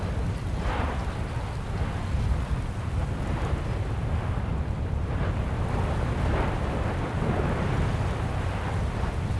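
Erupting volcano: a continuous deep rumble with hissing surges swelling up every second or two, as lava churns in the crater of a spatter cone.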